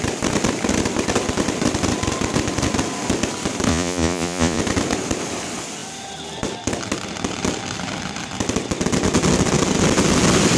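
Aerial fireworks going off in a dense barrage of rapid bangs and crackling. The barrage eases briefly about halfway, then builds to a loud, continuous crackle near the end.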